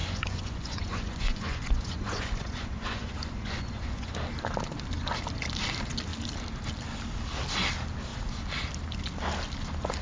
Wildschweine über der Tropfsteinhöhle Wiehl, die mit den Rüsseln wühlen und grunzen.
Wild pigs over the stalactite cave Wiehl, they dig with the trunks and grunt.
25 July 2014, 14:00